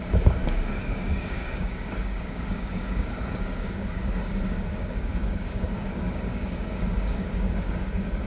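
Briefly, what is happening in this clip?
Motorcycle engine running steadily while riding, heard from a camera mounted on the bike, with wind rushing over the microphone.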